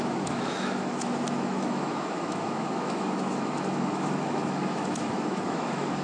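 Steady background noise with a low hum, like room or street ambience picked up by the microphone, with a few faint clicks.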